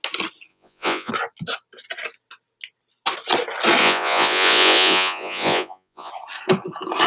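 A cardboard shipping box being handled and opened by hand: scattered taps and rustles, and a longer stretch of cardboard scraping and sliding against cardboard in the middle.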